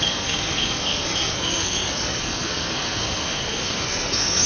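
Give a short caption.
Dawn chorus over a steady hiss.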